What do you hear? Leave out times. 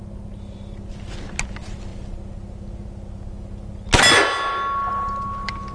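Three gunshots from an HK SP5 9mm pistol.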